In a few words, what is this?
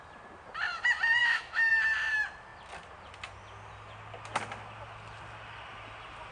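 rooster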